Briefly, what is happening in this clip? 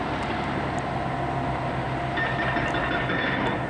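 Atlas Copco HB5800 hydraulic breaker on a Caterpillar 330DL excavator hammering rock in rapid blows.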